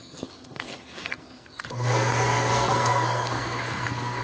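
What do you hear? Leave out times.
Garden hose spraying water under pressure from a half-horsepower electric surface pump.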